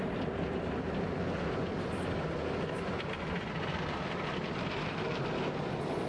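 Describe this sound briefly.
Automatic car wash working over a car, heard from inside the cabin: a steady rush of water and soapy foam spraying and washing against the windows and body.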